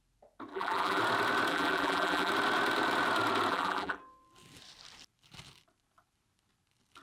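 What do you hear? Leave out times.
Bernina B 570 sewing machine stitching a seam in three runs.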